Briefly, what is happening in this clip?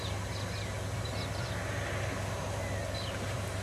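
Scattered short bird chirps and calls from several birds, over a steady low hum and faint outdoor background noise.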